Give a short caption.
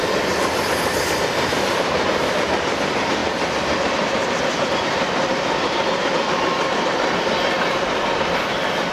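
Union Pacific freight train rolling past close by: steel wheels clattering over the rail with a steady, high-pitched wheel squeal.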